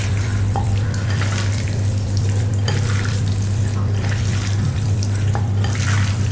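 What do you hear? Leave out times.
Hands squishing and kneading chicken pieces in an oily chilli marinade in a glass bowl: faint, irregular wet squelches over a steady low hum.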